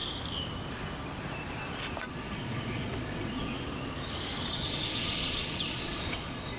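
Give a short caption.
Birds chirping and calling at intervals over a steady hiss of background noise, with a few sharp clicks.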